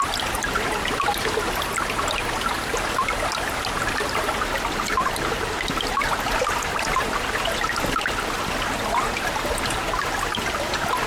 種瓜坑溪, 成功里 Puli Township - Sound of water droplets
streams, Sound of water droplets
Zoom H6 XY